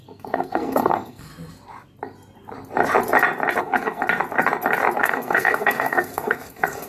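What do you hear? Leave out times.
Stone roller (nora) crushing sliced onion and ginger on a stone grinding slab (shil-nora).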